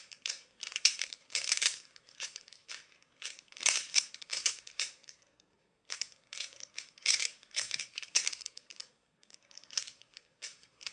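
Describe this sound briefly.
YJ Guanlong v3 plastic speed cube being turned fast by hand: runs of quick clicking and clacking as the layers snap round, broken by short pauses.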